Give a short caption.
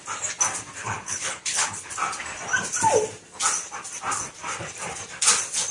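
A golden retriever and Norwegian elkhounds play-fighting.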